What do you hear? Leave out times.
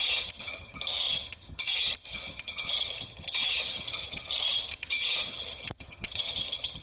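Peanuts dry-roasting in a wok, stirred with a metal spatula: repeated strokes of the nuts rattling and scraping across the pan.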